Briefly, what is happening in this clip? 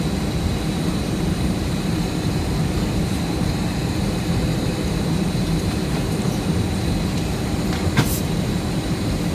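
Steady low rumble inside an airliner cabin as the jet taxis, from the engines and the rolling on the taxiway, with a faint steady high whine.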